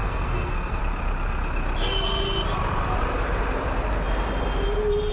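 City road traffic heard from a KTM Duke 200 motorcycle: a steady low rumble of engines and road noise, with two brief steady tones from other vehicles, one about one and a half seconds in and one near the end.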